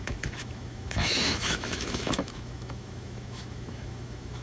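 A magazine page being turned by hand: light paper clicks, then one short rustling swish about a second in and a smaller one soon after.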